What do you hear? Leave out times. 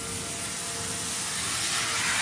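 Heavy thunderstorm rain hissing steadily. Under it, an outdoor tornado warning siren holds a steady tone that slowly swells and fades.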